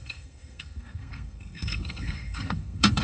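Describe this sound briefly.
Irregular metallic clicks and clinks of 17 mm bolts and hand tools being handled and fitted at a Lada Niva's rear axle flange and brake backing plate.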